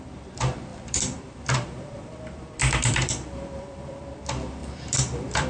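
Clicky mechanical keyboard with blue switches being pressed: scattered single keystrokes, with a quick run of presses about two and a half seconds in.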